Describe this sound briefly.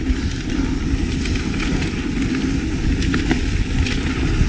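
Mountain bike riding along a dirt singletrack trail: steady noise of the tyres rolling over the dirt and the bike rattling on the bumps, with a low rumble underneath.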